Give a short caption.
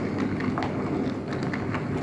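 HO scale model trains running on PIKO track: a steady rattle of metal wheels over the rails, full of small quick clicks as the wagons pass over the track joints.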